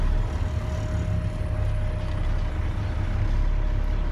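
Tri-axle dump truck's diesel engine running, a steady low rumble heard from inside the cab, with a thin steady whine over it that fades near the end.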